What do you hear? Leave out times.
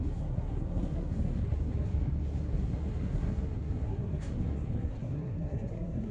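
The cabin of a MAZ-103T trolleybus under way.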